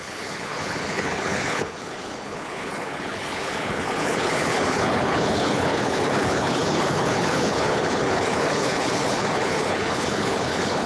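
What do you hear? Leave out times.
Van der Nat ground-fountain firework starting with a sudden burst.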